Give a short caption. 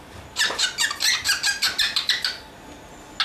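Cockatiel singing: three bursts of rapid chattering pulses.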